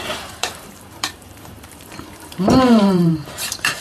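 A fork stirring and mashing thick split-pea purée and butter in a plastic bowl: a soft squelching scrape with a few light clicks of the fork against the bowl. Midway a woman hums an appreciative "mmh".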